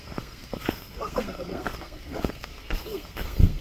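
Footsteps on a dry dirt trail: irregular soft steps of walkers, with faint voices of companions talking a little ahead.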